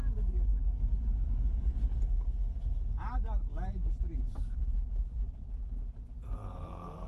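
Vintage Fiat car's engine running with a deep, steady rumble heard inside the cabin while driving slowly. The rumble drops away about six seconds in as a hiss rises.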